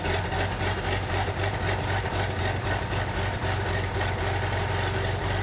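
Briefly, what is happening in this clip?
The Cessna T206H Stationair's turbocharged six-cylinder Lycoming TIO-540 engine idling steadily just after starting, with an even, rapid pulsing.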